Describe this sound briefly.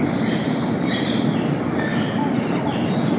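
Tropical rainforest ambience: a steady high-pitched insect drone, with many short bird chirps and calls scattered over it, above a constant low rushing noise.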